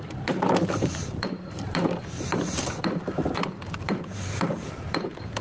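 Steel rock pick striking lumps of copper-bearing hard rock ore held in a plastic tub, about two sharp blows a second, breaking oversize ore down by hand in place of a jaw crusher.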